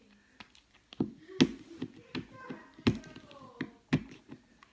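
Fingers and nails picking at and tapping the wrapped plastic ball of a LOL Surprise toy, giving a string of sharp clicks and taps. The loudest come a little over a second in and again about three and four seconds in.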